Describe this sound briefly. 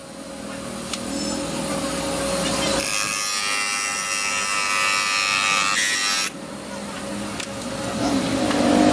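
A plastic car tail-light cover being worked: rasping and rubbing against a motor-driven disc and hand tools. In the later part a motor hums steadily under quick, even rubbing strokes.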